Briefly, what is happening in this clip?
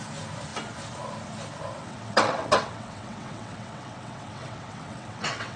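Stainless-steel cookware knocking and clinking on a gas range: a few sharp metal knocks.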